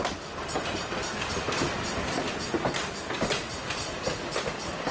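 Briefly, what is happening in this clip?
Passenger coaches and a caboose rolling past at close range, their wheels clacking and knocking irregularly over the rail joints over a steady rumble.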